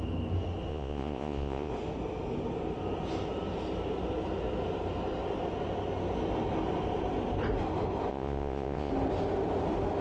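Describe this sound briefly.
R160A subway car pulling out of a station, heard from inside.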